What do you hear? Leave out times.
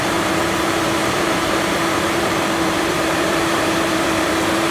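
Guntert & Zimmerman ET 7300 wheel trencher running steadily as its bucket wheel digs through sandy soil.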